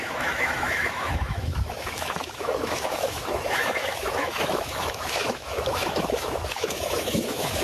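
Wind buffeting the microphone over open water: a steady rushing noise, with a deeper gust about one and a half seconds in.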